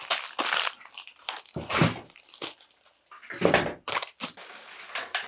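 Plastic packaging crinkling and rustling in a run of short crackles as tubes of foil cupcake liners are handled and packed back into their box.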